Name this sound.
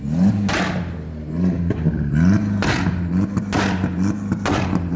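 car exhaust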